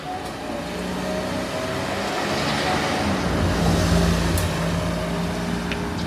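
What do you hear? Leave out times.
A motor vehicle passing out of sight.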